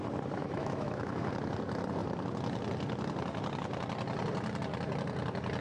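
Nostalgia drag-racing car engines running, a steady, dense engine noise.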